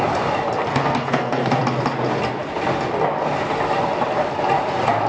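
The Mirage volcano eruption show in full flow: a loud, continuous rush of noise thick with crackles, from the show's amplified eruption effects together with its gas fire jets and flame bursts.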